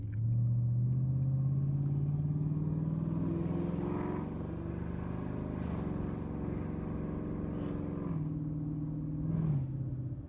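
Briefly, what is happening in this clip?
Straight-piped exhaust of a 2020 Mustang GT's 5.0-litre V8 through an MBRP cat-back, loud.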